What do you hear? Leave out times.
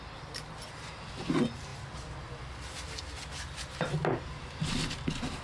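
Scattered hard clinks and knocks of pieces of mixed metal scrap and slag being handled, over a steady low hum.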